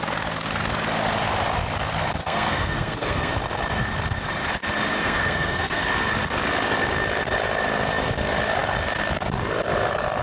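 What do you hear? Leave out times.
Bell 412 twin-engine, four-blade helicopter running with a steady high turbine whine under the rotor noise, as it lifts off and climbs away.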